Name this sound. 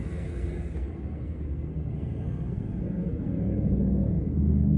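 breathing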